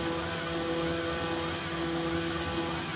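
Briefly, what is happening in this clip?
CNC router spindle spinning up.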